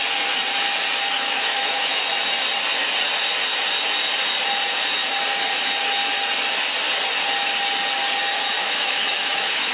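Handheld hair dryer blowing steadily at an even pitch, a rush of air with a faint steady whine in it.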